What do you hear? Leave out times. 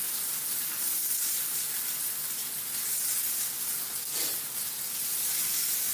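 Salmon steak frying in oil in a cast-iron skillet.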